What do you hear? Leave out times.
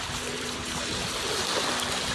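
Small waves lapping on a sandy river shore, with wind noise and a faint steady hum underneath.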